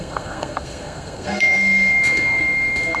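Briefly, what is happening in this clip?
A horse's hooves falling on soft arena footing.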